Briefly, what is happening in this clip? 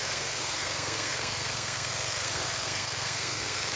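Fountain water falling and splashing steadily into a shallow tiled pool.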